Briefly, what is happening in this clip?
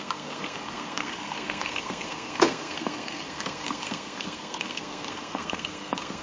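Arnold TT-scale model BR 58 steam locomotive and a loaded flat wagon running along the track.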